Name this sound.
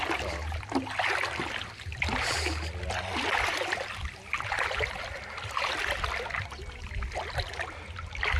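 water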